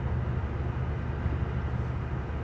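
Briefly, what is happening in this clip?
Steady low diesel engine rumble, unchanging throughout, heard from inside a truck cab on a ferry under way.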